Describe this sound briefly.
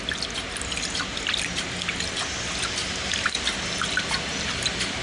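Water splashing and dripping as a hand rinses out a granite stone mortar.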